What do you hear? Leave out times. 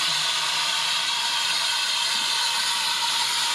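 A steam train giving a steady, loud hiss, with a faint low hum underneath.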